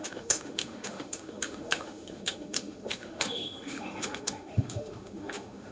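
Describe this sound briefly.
A person eating rice and chicken curry by hand.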